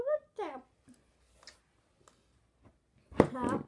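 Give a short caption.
A young girl's voice making wordless vocal sounds.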